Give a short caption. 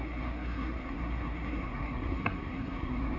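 ATV engine running steadily under load as the machine climbs a rough, rocky hill trail.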